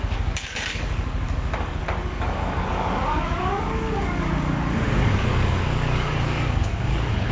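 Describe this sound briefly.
Motor scooter running, a steady low rumble.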